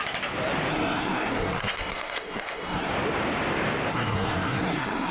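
Airsoft electric guns (AEGs) firing three short full-auto bursts of rapid clicks, about ten a second: at the start, around one and a half seconds in, and near the end. Steady wind noise on the microphone underneath.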